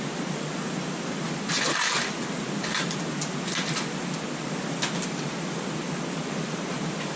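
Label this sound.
packaging rustle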